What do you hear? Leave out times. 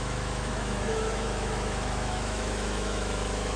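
A steady engine hum running at an even level, with faint voices of people nearby over it.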